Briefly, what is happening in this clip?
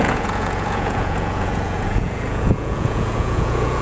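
Motorbike engine running as the bike rides along a road, with wind rushing over the microphone.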